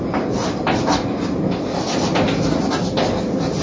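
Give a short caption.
Chalk writing on a blackboard: a run of short, faint scratching strokes as a word is chalked.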